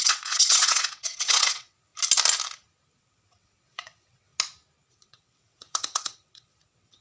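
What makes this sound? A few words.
rattling container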